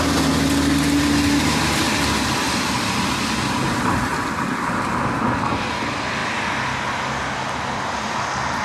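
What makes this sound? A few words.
barrier motor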